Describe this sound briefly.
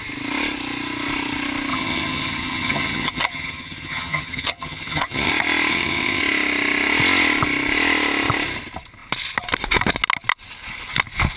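Single-cylinder four-stroke dirt bike engine running under throttle over a rough, rocky trail.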